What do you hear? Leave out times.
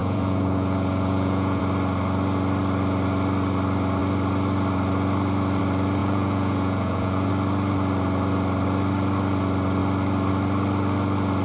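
Honda engine on a walk-behind lawn mower, running steadily at a constant speed.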